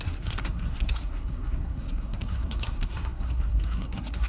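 Typing on a computer keyboard: a quick, irregular run of key clicks, over a low steady hum.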